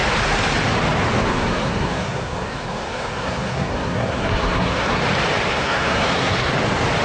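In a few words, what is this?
waves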